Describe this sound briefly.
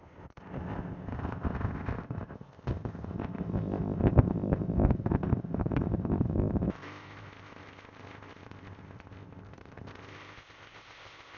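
Wind buffeting and rushing over the microphone of a camera filming from a moving car, with vehicle road noise underneath.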